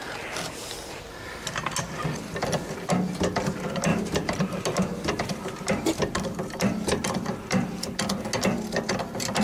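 Hydraulic bottle jack being pumped by hand to lift a yacht's rudder back into position: a run of sharp clicks, about two a second, starting about one and a half seconds in.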